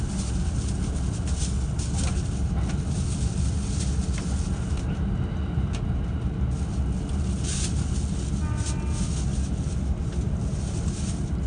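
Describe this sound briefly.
Steady low rumble of a JR E531-series electric train running on the rails, heard from inside the upper deck of a bilevel Green car.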